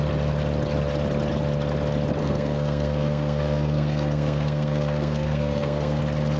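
Loud, steady rush of a high river pouring over and around a temporary cofferdam, with a steady low hum underneath.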